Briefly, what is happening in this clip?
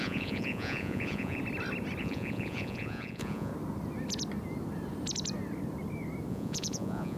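Wild birds calling over a steady low background rumble.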